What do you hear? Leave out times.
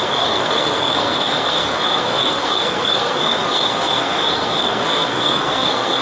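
Crickets chirping in a steady, high, evenly pulsing chorus.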